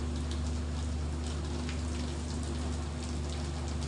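Heavy rain pouring steadily onto the sea and a boat's deck, an even hiss with scattered drop ticks, over a steady low hum.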